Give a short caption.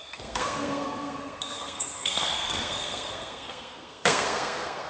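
Badminton rally: rackets striking the shuttlecock in sharp, echoing hits.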